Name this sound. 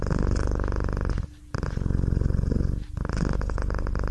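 cat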